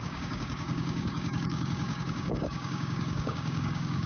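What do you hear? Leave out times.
Small compact tractor's engine running steadily as it tows a steel arena harrow.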